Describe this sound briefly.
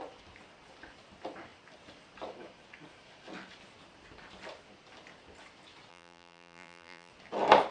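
Four-week-old puppies playing and scuffling on a tile floor.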